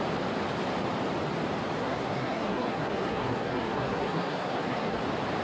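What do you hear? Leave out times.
Ocean surf breaking and churning over a rocky shore: a continuous rush of water that swells slightly as waves come in.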